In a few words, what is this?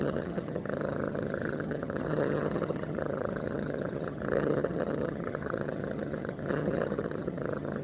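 cat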